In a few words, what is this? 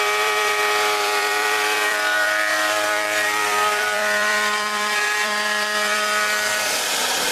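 CNC router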